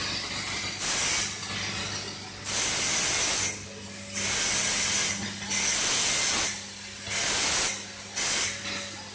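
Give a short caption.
Vibratory bowl feeder running: a steady electromagnetic hum under a loud, hissing rattle of screws travelling through the bowl and track.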